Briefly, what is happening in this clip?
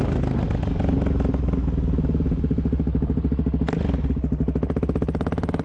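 2020 Suzuki DR-Z400S single-cylinder four-stroke engine running through an unbaffled MRD Z-Pro exhaust, warmed up, as the bike pulls away and accelerates in rising sweeps of pitch.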